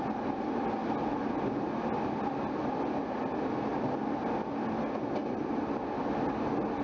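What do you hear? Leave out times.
Saikyo Line commuter train running steadily at speed, heard from inside the carriage: an even rumble of wheels on rail and car noise.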